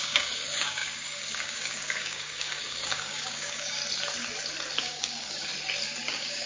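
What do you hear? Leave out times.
Pieces of spiced meat frying in oil in a pan: a steady sizzle, with short clicks of a spatula stirring against the pan.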